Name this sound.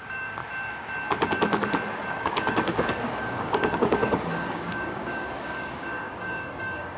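train horn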